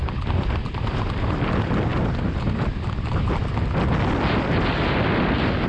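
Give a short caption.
Horse hooves beating quickly and evenly, under heavy wind buffeting on the microphone.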